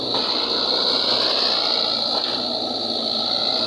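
Mahindra tractor's diesel engine running steadily under load as it pulls a trolley over soft sand, with a steady high-pitched hiss over it.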